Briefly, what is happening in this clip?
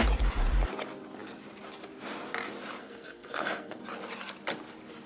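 Wax crayons and their cardboard box being handled on a table.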